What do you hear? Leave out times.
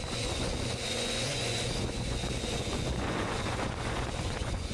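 Small drone's propellers and motors whining and buzzing steadily overhead, the pitch wavering a little as it flies, with wind gusting on the microphone.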